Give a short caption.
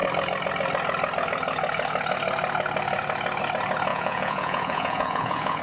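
A truck engine running steadily.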